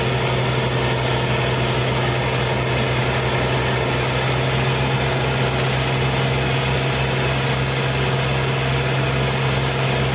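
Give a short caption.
Tractor diesel engine running steadily under load while pulling a heavily loaded trolley: a loud, even drone whose pitch holds constant throughout.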